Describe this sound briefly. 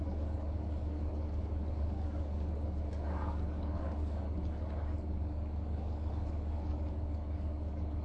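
A ladle stirs thick paneer and pea gravy in a pan.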